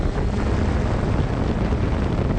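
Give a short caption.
Quadcopter drone's propellers and motors running steadily, heard through the drone's own onboard camera, with wind on the microphone.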